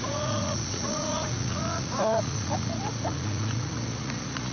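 Hens clucking while they feed on flaxseed, a string of short calls one after another.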